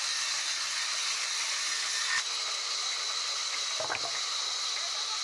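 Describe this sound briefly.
Sawmill band saw running and cutting wooden planks with a loud, steady hiss.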